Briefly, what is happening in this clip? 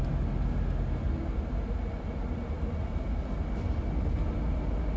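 Scania N280UB CNG city bus under way, heard from inside the passenger cabin.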